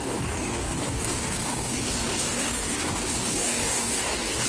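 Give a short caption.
Diesel locomotive running past at close range, its engine giving a steady deep drone, with the maintenance wagons it hauls rolling by on steel rails.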